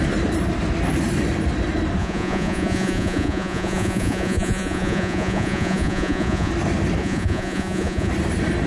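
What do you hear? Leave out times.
Freight train of rail tank cars rolling past close by: a steady rumble of steel wheels on the rails, with clicking over the joints and high wheel squeal coming and going.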